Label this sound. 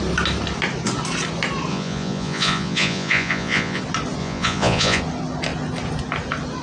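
clutch assembly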